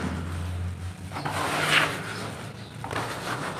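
Hands scooping and crumbling clumps of roasted dirt in a tub, in three crumbling, rustling swells, the loudest about one and a half seconds in.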